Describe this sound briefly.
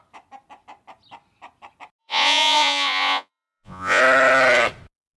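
A string of farm animal calls.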